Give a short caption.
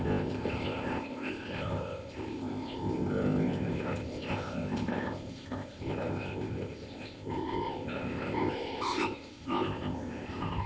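Many crated sows grunting throughout.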